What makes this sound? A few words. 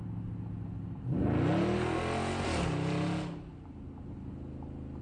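car engine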